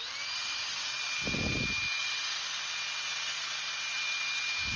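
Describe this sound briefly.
FLEX 24V brushless drill/driver running free with no load: a short burst that stops.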